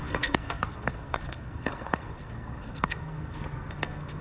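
Pickleball paddles striking a plastic ball, heard as a string of sharp, irregular pops over a low steady hum.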